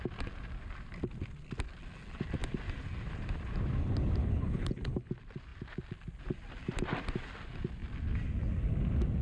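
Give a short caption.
Mountain bike riding fast down a dirt singletrack: wind buffeting the microphone in rising and falling gusts, tyres rolling over dirt and rocks, and frequent sharp clicks and rattles from the bike jolting over bumps.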